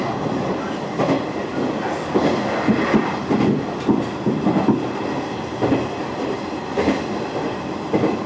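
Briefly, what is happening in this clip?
Running noise heard inside a KiHa 110 series diesel railcar on the move: the wheels rumble over the track with a dense, irregular clatter of clicks.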